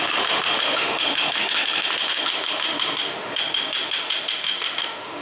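Light, rapid mallet taps driving a hand carving gouge through wood, about four strokes a second, over a faint steady high tone. The tapping stops just before the end.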